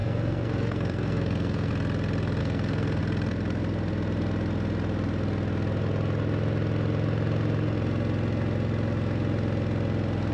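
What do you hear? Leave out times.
2024 Harley-Davidson CVO Road Glide ST's Milwaukee-Eight 121 V-twin running through a Screaming Eagle exhaust while riding.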